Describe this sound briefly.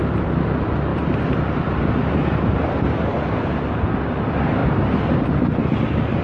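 Steady rush of wind and road noise while riding a motorbike at road speed, with the bike's engine running underneath.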